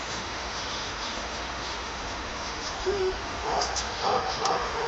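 A dog gives a few short whines and yips about three to four and a half seconds in, over a faint steady outdoor hiss.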